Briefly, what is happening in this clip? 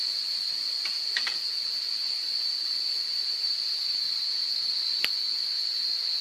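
Steady high-pitched drone of night insects in the forest.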